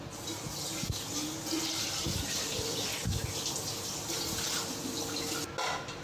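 Cooking oil poured from a bottle into a stainless-steel pan, a soft steady hiss with a few light knocks. A sharp metallic clink about five and a half seconds in.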